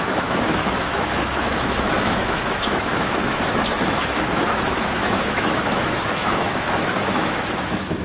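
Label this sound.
rain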